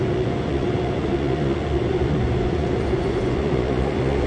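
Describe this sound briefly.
Busan Metro Line 1 thyristor-chopper subway car running, heard from inside the car: a steady rumble of wheels on the track.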